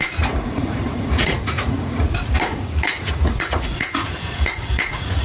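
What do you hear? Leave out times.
Hand hammer forging a red-hot steel cleaver blank, cut from chainsaw steel, on a small anvil.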